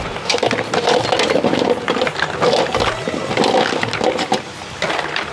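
Dried coconut pieces clattering and knocking against each other and the stone mortar of a wooden oil press (chekku) as they are tossed in by hand, a little at a time. The knocks come thick and fast, then thin out near the end.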